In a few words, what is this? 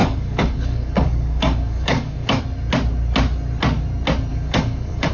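kicks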